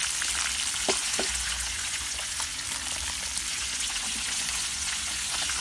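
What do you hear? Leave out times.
Whole fish deep-frying in hot oil in a pan.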